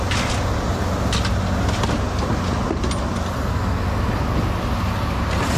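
Vehicle engine and road noise, a steady low hum, with a few light rattles or clicks over it.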